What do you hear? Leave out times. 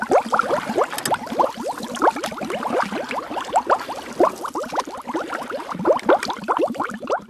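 Bubbling water.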